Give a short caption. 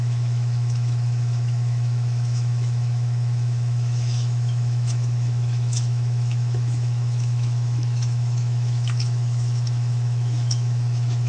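A steady low hum throughout, with faint, scattered clicks and smacks from someone eating by hand.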